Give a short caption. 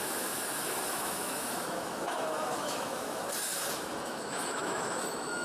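Engine assembly line factory noise.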